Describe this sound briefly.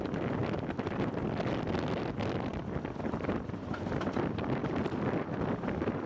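TU4 narrow-gauge diesel locomotive under way, heard from its cab: the V12 diesel running steadily under the rattle and irregular clicks of the wheels on the track.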